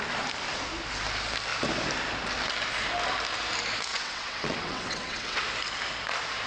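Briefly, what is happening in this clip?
Ice hockey warmup in a rink: a steady scrape of skates on the ice, broken by frequent irregular sharp cracks and thuds of sticks hitting pucks and pucks hitting the boards and glass.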